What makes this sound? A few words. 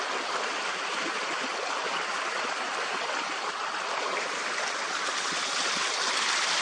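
stream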